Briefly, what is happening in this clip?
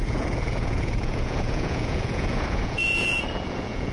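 Motorcycle engine running steadily with wind and road noise as it is ridden along.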